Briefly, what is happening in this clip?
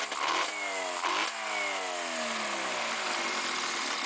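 Yamaha 540 air-cooled two-stroke snowmobile engine in a homemade go-kart, revved repeatedly so its pitch climbs and falls again and again.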